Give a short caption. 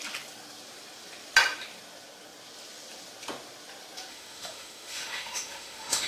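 Tamal masa being mixed in a bowl, with a few separate knocks and clinks of the bowl and utensils.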